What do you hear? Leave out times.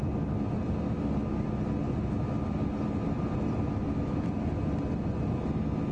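Steady cabin noise of an Airbus A320-214 climbing after takeoff: the roar of its CFM56 turbofans and the airflow, heard from a seat over the wing.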